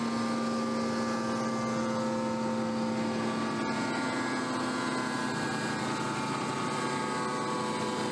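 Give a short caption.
Trailer-mounted Woodchuck WC12A wood chipper running, its Deutz four-cylinder diesel engine at a steady speed with a constant hum and drone.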